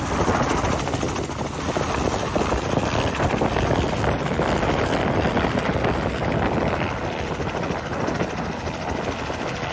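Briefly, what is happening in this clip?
Single-engine piston light aircraft at full power on its takeoff roll, lifting off and climbing away.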